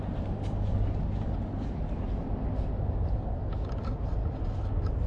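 Steady low rumble of outdoor background noise, with a few faint light ticks scattered through it.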